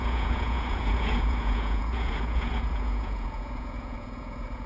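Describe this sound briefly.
Dirt bike's engine running while riding, with wind rumbling on the camera's microphone.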